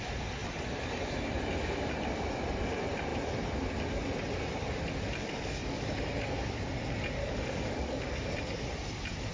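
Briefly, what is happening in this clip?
Freight train of open-top goods wagons passing at close range.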